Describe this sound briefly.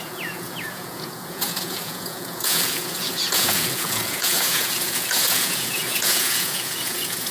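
Wild honey bees buzzing around their exposed comb.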